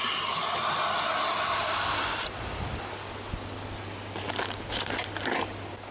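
Garden hose spray nozzle running water into a plastic watering can: a steady hiss that cuts off abruptly about two and a half seconds in, followed by a few faint knocks as the can is handled.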